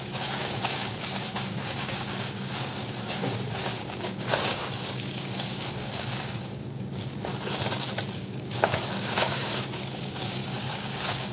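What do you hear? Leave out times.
Clear plastic food-prep gloves crinkling and soft patting as sushi rice is pressed and spread over a nori sheet on a bamboo rolling mat. Irregular small rustles over a steady low hum.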